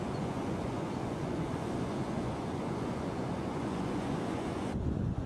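Ocean surf breaking and washing over low rocks: a steady rush of waves.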